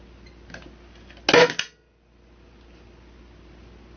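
Manual spring-loaded staple gun firing once into a hardboard backing: a single sharp snap about one and a half seconds in, with a quick rattle of the mechanism right after it. There are faint clicks shortly before, as the gun is set in place.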